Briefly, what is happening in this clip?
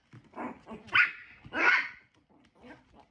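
Chihuahuas and a poodle barking in play right beside the microphone, in many short irregular barks.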